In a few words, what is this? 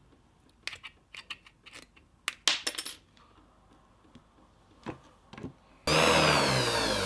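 rotary tool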